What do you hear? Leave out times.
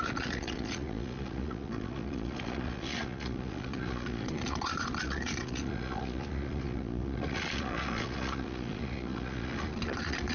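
Ice cream scoop portioning cookie dough onto a lined baking sheet.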